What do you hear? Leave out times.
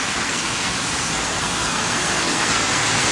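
A vehicle passing along a wet, flooded street.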